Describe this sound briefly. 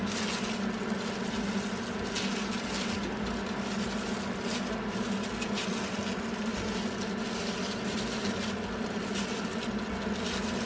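A steady mechanical hum under faint rustling of plastic-gloved hands breaking up and kneading partly frozen minced meat in a frying pan.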